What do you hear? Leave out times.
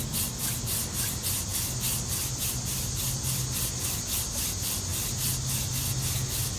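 Horseweed hand-drill spindle spun between the palms and grinding into a soft-wood paint-stir-stick fireboard.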